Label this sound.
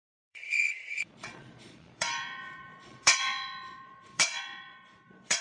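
metal strike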